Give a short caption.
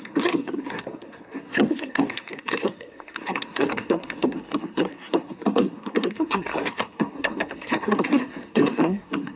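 Rapid clicking, tapping and rattling of a screwdriver and hands working on a refrigerator compressor's start capacitor, relay terminals and wiring.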